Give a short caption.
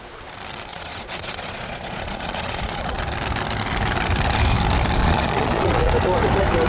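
Drag-racing sedans running at full throttle down the strip. The engine pitch climbs and falls back several times as the drivers shift gears. The sound cuts off abruptly a few times between runs.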